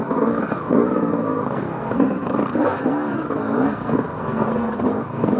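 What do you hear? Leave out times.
Off-road dirt bike engine riding a rough trail, its pitch rising and falling over and over as the throttle is worked, with scattered knocks and clatter over bumps.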